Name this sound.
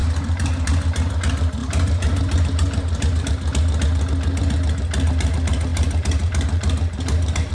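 motorcycle engine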